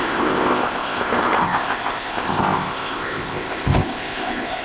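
Cordless wet-dry floor vacuum running steadily as it is pushed across a tile floor, vacuuming and wet-mopping at once. A single sharp knock sounds about four seconds in.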